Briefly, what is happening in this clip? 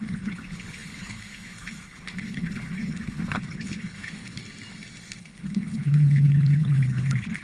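Scuba diver breathing through a regulator underwater.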